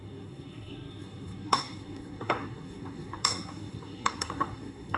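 A metal spoon clinking against a cut-glass bowl while stirring raw chicken pieces in their marinade: a run of sharp, irregular clinks starting about one and a half seconds in.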